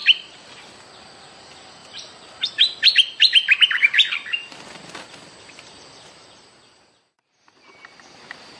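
A bulbul calling: a quick run of about ten sharp, falling, high chirps about three seconds in, after a short burst of the same notes at the start. Near the end the sound drops out briefly, then faint ticking follows.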